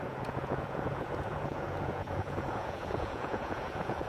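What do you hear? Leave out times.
A motor vehicle driving: steady engine hum and road noise.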